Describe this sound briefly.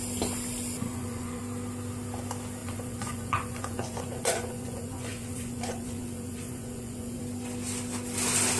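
Kitchen handling sounds over a steady low hum: a few sharp clicks and knocks of things being set down.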